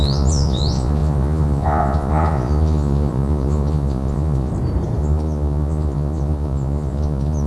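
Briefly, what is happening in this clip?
Outdoor nature ambience: small birds chirping in short clusters of high, quick notes over a steady low background noise.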